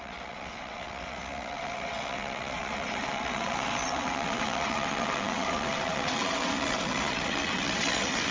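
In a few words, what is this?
freight train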